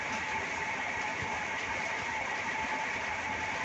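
Steady background hiss with a faint, even hum running through it, unchanging throughout.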